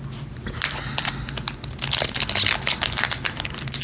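Foil wrapper of a 2020-21 Upper Deck Artifacts hockey card pack crinkling in the hands as it is gripped for opening. The crinkles start about a second in and grow denser, loudest near the end.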